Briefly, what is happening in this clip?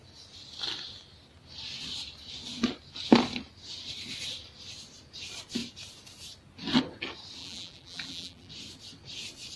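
Dried baking-soda clumps being crumbled between the fingers, with the loose powder sifting down onto a pile in a soft, crackly hiss.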